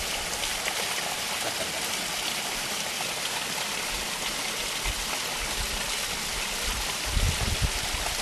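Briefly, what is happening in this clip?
Mountain trout stream running over rocks, a steady rush of water. Several dull low thumps come and go over it.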